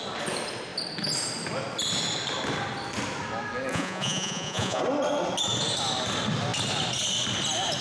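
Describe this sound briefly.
Basketball game play on a wooden gym floor: the ball bouncing and thudding, sneakers squeaking in short high squeals, and players calling out, all echoing in a large hall.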